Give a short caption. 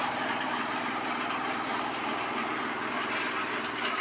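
Areca nut cracking machine running steadily: a motor's hum under a dense rattle of nuts passing through the cracker.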